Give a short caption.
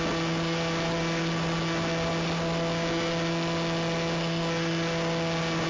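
Skybug RC model plane's motor and propeller heard from a camera mounted under its wing.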